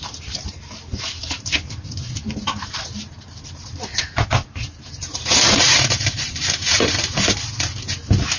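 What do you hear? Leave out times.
Plastic spatula scraping and tapping in a nonstick frying pan as a thick butter-and-flour roux is stirred and water is added for gravy.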